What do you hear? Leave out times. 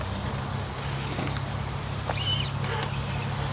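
Electric RC rock crawler's motor and geared drivetrain running at crawl speed as it climbs over stones, a steady low hum, with a few short high chirps.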